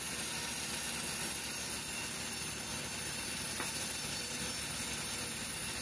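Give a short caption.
Sawmill band saw running loud and steady while cutting a teak log on the carriage.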